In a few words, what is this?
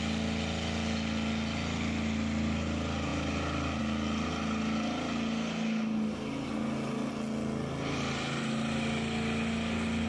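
car burnout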